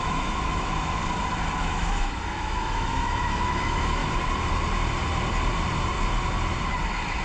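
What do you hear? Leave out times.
Go-kart running at racing speed, heard from onboard: a steady whine whose pitch rises and falls as the kart speeds up on the straights and slows for the corners, over a constant low rumble.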